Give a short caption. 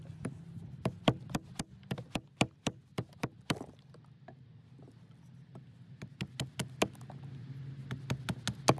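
Fiskars hatchet blade striking and shaving a branch against a chopping block to point a tent stake.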